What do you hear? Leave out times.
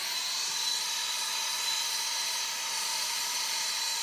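Brazing torch flame hissing as it heats the copper refrigerant line joints on an air-conditioner compressor to unsweat them.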